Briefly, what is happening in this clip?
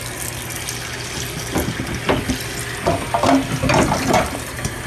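Dishes being washed by hand in a stainless steel sink: water and a sponge on plates.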